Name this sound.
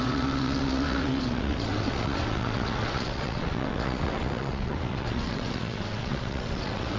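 motorcycle engine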